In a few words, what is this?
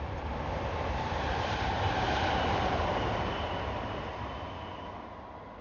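passing rumble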